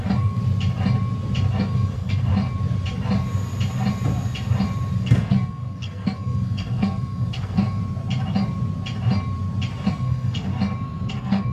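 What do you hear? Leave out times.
Metra bilevel commuter cab car rolling at low speed over jointed track and switches, heard from inside the car.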